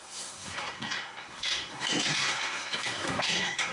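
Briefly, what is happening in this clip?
Jeep 4.0L straight-six and transmission being hoisted out of the chassis on a hand-pumped hydraulic engine hoist: irregular metal clanks, knocks and scrapes as the drivetrain shifts and swings.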